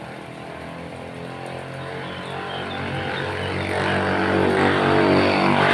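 An engine drone with a steady pitch, growing gradually louder over several seconds and loudest near the end, as something motorised approaches.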